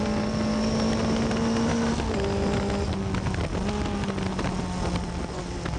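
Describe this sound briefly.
1960 Cooper T53 Lowline single-seater's engine heard on board under hard acceleration. Its pitch climbs through the gears.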